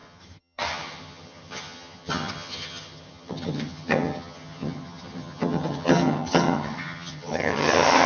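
Irregular metal knocks and clunks as the upper control arm and steering knuckle of a truck's front suspension are handled and lined up. They come more often and louder in the second half.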